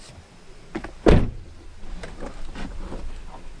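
A single loud thump against the truck door about a second in, among light clicks and rustling as the camouflage netting over the door window is handled.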